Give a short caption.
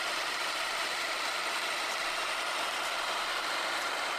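Traxxas TRX-4 crawler's electric motor and gearbox whining steadily under load as it tows two RC trucks along asphalt, with the wheels rolling on the pavement.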